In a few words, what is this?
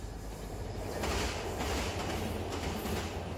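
train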